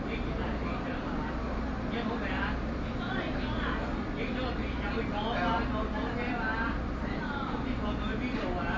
Jingtong St., Pingxi Dist., New Taipei City - the station
Pingxi District, New Taipei City, Taiwan, 13 November